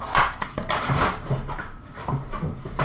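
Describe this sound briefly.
Hockey card boxes and their packaging being handled and opened: irregular knocks, taps, scrapes and rustling, with a faint steady high hum beneath for most of it.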